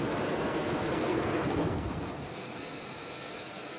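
Fighter jet engine running on the ground: a loud rush of noise for about the first two seconds, then a steadier hiss with a high whine.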